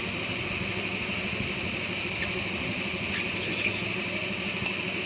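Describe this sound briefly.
Steady background street noise.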